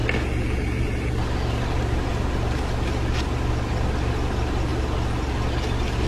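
Steady low rumble with a faint hiss, a vehicle engine running.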